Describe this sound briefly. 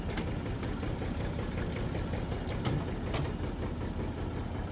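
Tractor engine idling steadily, with a few sharp metal clinks from the sprayer being hitched up.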